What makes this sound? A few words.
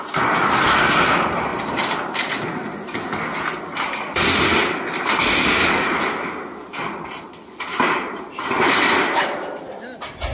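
sheet metal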